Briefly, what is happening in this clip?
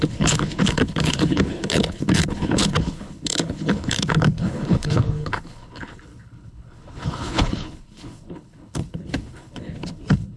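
Hand ratchet clicking as a 7/32 socket on an extension backs out the screws holding a blower motor resistor.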